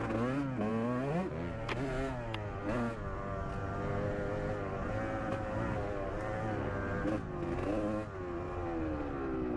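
Honda dirt bike engine revving up and down as the throttle is worked over a rough trail, with a few sharp knocks about one and a half to two and a half seconds in. Near the end the revs fall away steadily as the bike slows.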